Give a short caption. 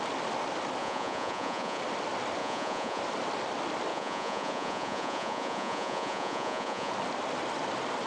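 Shallow river flowing fast over stones, a loud, steady rush of water.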